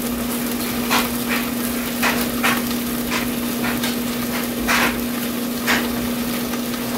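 Kielbasa sizzling in a covered electric skillet, with short spits and pops every half second to second, over a steady low hum.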